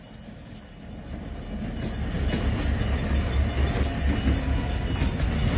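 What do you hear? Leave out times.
Union Pacific diesel locomotive's multi-note air horn sounding five blasts for a road grade crossing, the fourth one short and the last one long. After the horn, the lead locomotives' engines and wheels rumble past, growing louder.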